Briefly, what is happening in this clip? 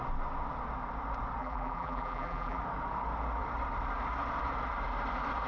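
Steady low engine and traffic rumble heard from inside a car stopped on a motorway.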